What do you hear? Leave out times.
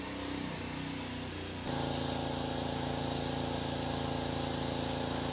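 Pressure washer running steadily while its wand sprays a wall.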